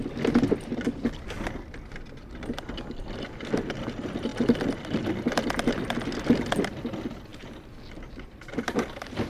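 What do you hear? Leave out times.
Challenger X scooter rolling along a concrete trail, its body and mount rattling and clattering with many irregular knocks from bumps in the path.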